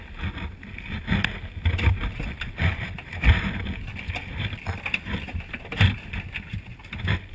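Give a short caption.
Water lapping against a small boat's hull, with scattered knocks from gear in the boat.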